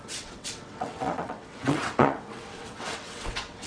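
A few soft knocks and rubs of a utensil against a cooking pan, the clearest at about one and two seconds in.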